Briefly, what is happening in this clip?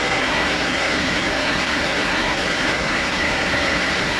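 Band sawmill running steadily without cutting, a constant machine noise with a high-pitched whine.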